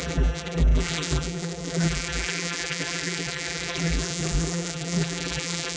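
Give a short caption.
Venison sizzling in a hot metal frying pan.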